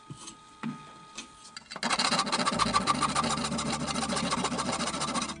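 Backsaw cutting through oak, played back at four times speed, so the strokes run together into a rapid, machine-like rasping. It starts about two seconds in and stops shortly before the end; a few light knocks come before it as the saw is set on the wood.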